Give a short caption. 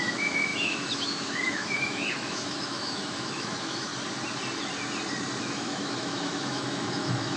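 Small songbirds chirping and singing in short, scattered phrases over steady outdoor background noise with a low hum.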